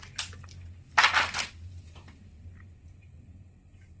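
Handling noise from a TV backlight: a sharp click, then about a second in a short crinkling rustle of the thin plastic reflector sheet and LED strip parts being moved. A low steady hum runs underneath.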